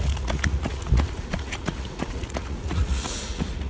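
Running footsteps on an asphalt road, an even patter of about three to four steps a second.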